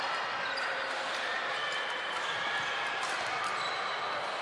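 Badminton rally on a wooden sports-hall floor: sharp racket hits on the shuttlecock and short squeaks of shoes on the court, with a cluster of clicks about one and a half to three and a half seconds in. Beneath it runs the steady, echoing din of a busy hall.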